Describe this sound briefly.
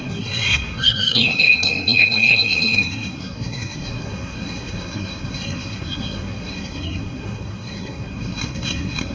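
Starlings calling in three bursts.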